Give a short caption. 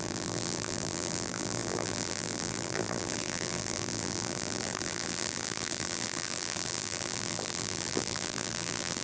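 Fish frying in hot oil in a pan.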